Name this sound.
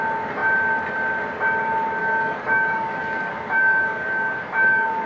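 level crossing bell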